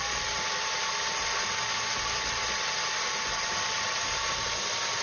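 Small handheld electric drill running steadily under load as it drills out the mushroom head of a rivet in a plastic toy gun's grip. Its whine rises briefly as the motor spins up, then holds steady.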